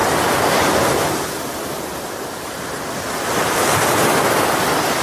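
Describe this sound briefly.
Sea surf.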